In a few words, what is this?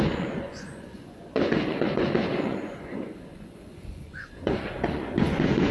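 fireworks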